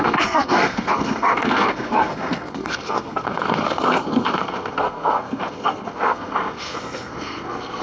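Dogs right at the camera making short whining sounds, busiest in the first couple of seconds and fewer later, with one sharp click about three seconds in.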